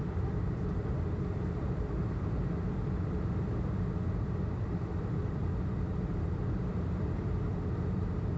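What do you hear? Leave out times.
Steady in-flight cabin noise of an Airbus A320, heard from a window seat over the wing: the drone of the jet engines and airflow is deep and even, with a couple of steady hum tones running through it.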